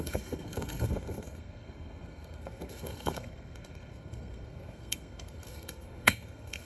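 Pages of a ring-bound photobook being turned and handled by hand: soft paper rustles in the first half, then a few sharp clicks, the loudest near the end.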